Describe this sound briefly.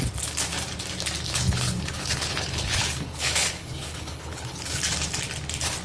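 Plastic snack-cake wrappers crinkling and tearing as individually wrapped Fudgee Bar chocolate cakes are opened and peeled one after another.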